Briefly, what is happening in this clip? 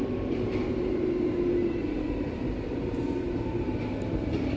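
Berlin U-Bahn H-series train (car H01) running, heard from inside: a steady rumble with electric traction whines that slowly fall in pitch, and a few faint clicks.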